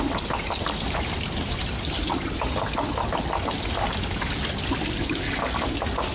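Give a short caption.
Water wheel turning.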